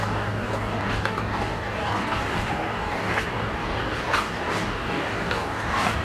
dahme river bank, lapping waves
the city, the country & me: october 3, 2015
3 October 2015, 18:40